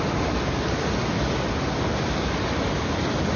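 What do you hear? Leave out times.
Sea surf breaking and washing over rocks and a pebble beach, a steady even wash of waves.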